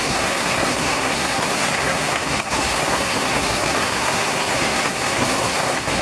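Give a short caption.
A strong, steady jet of water gushing from a plastic pipe outlet and splashing onto rocks and into a muddy pool.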